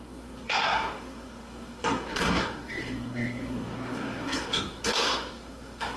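Built-in microwave oven in use: a glass measuring cup is set down inside with a clatter, then the door shuts with two knocks. Two short keypad beeps follow and the oven starts with a low hum. The hum stops after a second and a half or so, and the door opens with a loud clunk about five seconds in.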